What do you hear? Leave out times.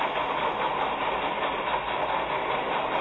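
Soundtrack noise.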